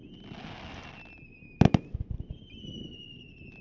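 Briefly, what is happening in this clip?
Fireworks display: sharp bangs of bursting shells at irregular intervals.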